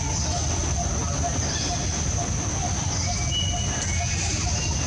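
Forest ambience: a steady high-pitched insect drone, with a short note repeating about twice a second. A few brief bird-like chirps come about three to four seconds in.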